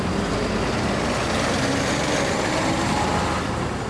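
Isuzu Gala tour coach driving past, its engine and road noise steady, growing a little louder and then fading as it pulls away.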